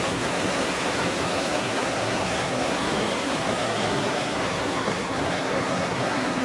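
Mountain river's whitewater rushing between boulders: a loud, steady, unbroken rush.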